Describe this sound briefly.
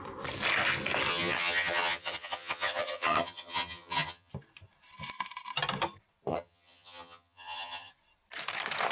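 A string of short cooking sounds in a frying pan, cut together with brief silences between them: something poured from a small glass bowl into the pan.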